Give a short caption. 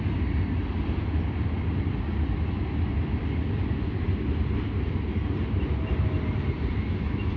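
Freight train rolling past, a steady rumble of wheels on rail that does not let up.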